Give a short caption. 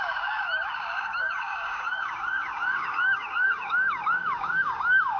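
Ambulance siren in yelp mode.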